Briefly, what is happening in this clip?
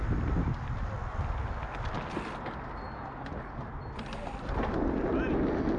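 Mountain bike rolling fast over a dirt singletrack trail, with steady wind rushing on a helmet-mounted camera's microphone and scattered knocks and rattles from bumps in the trail.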